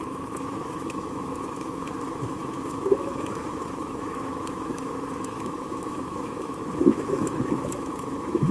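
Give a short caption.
Underwater ambience on a coral reef.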